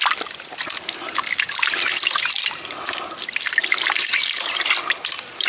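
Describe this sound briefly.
Water spurting and splashing from a hydraulic ram pump's brass waste valve as it is worked by hand.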